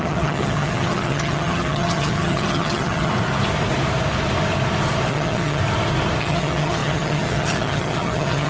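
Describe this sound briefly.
Oil and masala sizzling in a large aluminium cooking pot over a burner: a steady roaring hiss. A few light clinks of the ladle against the pot are heard as raw chicken pieces are added.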